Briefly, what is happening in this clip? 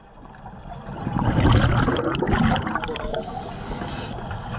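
Scuba diver's regulator breathing underwater.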